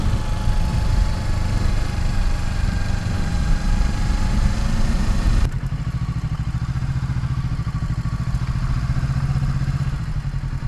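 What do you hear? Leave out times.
Motorcycle engine running under way, heard through the helmet microphone with heavy wind noise and the engine note gliding up and down with the throttle. After an abrupt cut it runs lower and quieter at low speed.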